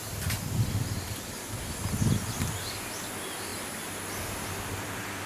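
Rural outdoor ambience: a steady hiss with faint bird chirps near the middle, and low rumbles on the microphone about a half and two seconds in.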